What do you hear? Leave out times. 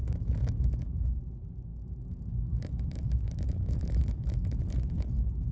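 Moving vehicle heard from inside the cab: a steady low road and engine rumble, with frequent short rattles and knocks over the rough road.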